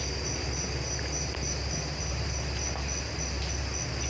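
Crickets chirping faintly in a steady, evenly pulsed rhythm, with a few faint clicks.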